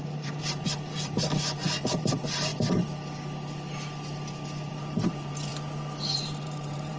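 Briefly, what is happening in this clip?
Scattered knocks, clicks and rattles of hands and tools working inside a cabinet under a kitchen sink, over a steady low hum.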